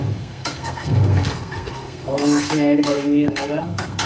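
Steel ladle stirring black soybeans and onions sizzling in hot oil in an iron kadhai, with sharp clinks of the ladle against the pan. A held tone sounds for about a second and a half past the middle.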